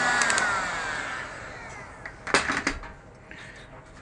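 Heat gun blowing hot air, switched off about half a second in: its fan whine slides down in pitch and dies away over about a second. A couple of short knocks follow about halfway through.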